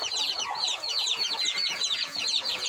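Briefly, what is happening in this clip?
A backyard flock of roosters and hens clucking as they forage, over a constant high, fast-pulsing chirr.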